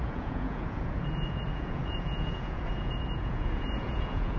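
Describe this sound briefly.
City street ambience: a steady rumble of road traffic.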